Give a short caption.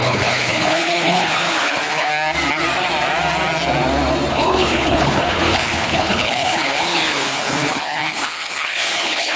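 Underbone racing motorcycles running on a dirt track, their engines revving up and falling off again and again as the bikes ride through a corner and pass by.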